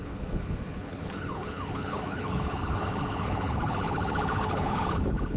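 An emergency vehicle siren sweeping up and down several times, switching to a rapid warble about two and a half seconds in and stopping about two and a half seconds later. Beneath it, the low rumble of the Embraer 170's jet engines at takeoff thrust.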